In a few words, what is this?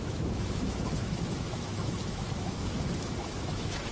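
rain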